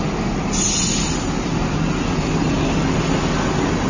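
Diesel engine of a PO Haryanto intercity coach running steadily as the coach arrives, with a short hiss of compressed air about a second in.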